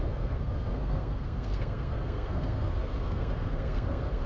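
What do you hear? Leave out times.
Wind buffeting a camera microphone on a moving bicycle, with steady road and tyre noise.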